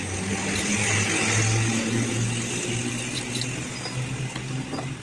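A motor engine running, getting louder between one and two seconds in and then easing off, with a few light clicks in the second half.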